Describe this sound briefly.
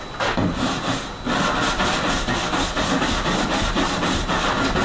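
Stiff bristle hand brush scrubbing a painted wooden cabinet door with a baking-soda-and-water mix. A few separate strokes come first.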